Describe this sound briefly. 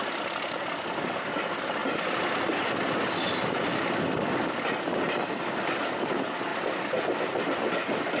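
Diesel-hauled train running on the rails, with a steady noise of the train and scattered clicks of wheels over rail joints.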